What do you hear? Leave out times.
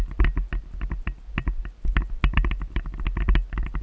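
Wind buffeting the microphone of a camera carried on horseback, with a rapid, uneven patter of knocks from an Icelandic horse's hoofbeats on a sandy trail and the jostling of the rider and camera.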